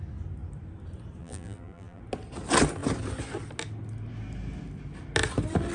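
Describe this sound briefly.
A cardboard box and a handbag being handled by hand.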